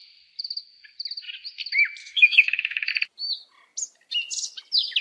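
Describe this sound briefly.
Garden birds singing and calling.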